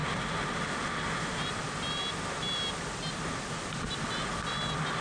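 Paragliding variometer giving short high beeps, several in a row with gaps between them, the tone it sounds in rising air. Under the beeps is a steady rush of airflow on the microphone in flight.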